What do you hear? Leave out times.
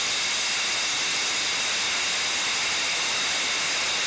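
Liquid-oxygen and ethanol rocket engine firing during powered ascent, heard through the rocket's onboard camera microphone as a loud, steady rushing noise with several high whistling tones held over it.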